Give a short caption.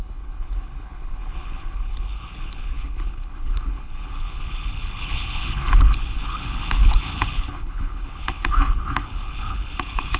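Skis hissing and swishing through snow on a downhill run, the hiss swelling and fading irregularly, with scattered small clicks and a steady low rumble underneath.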